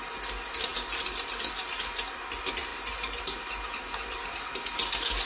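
Wire whisk rattling and scraping against a stainless steel saucepan as pastry cream is whisked while it cooks, a fast run of light ticks that gets busier and louder near the end.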